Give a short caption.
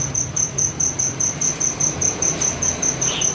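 Crickets chirping.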